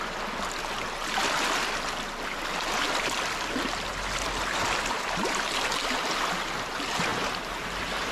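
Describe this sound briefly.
Lake water lapping and splashing at the shore.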